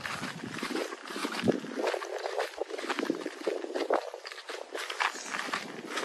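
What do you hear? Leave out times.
A person's footsteps on a grass lawn, with irregular soft crunching and rustling.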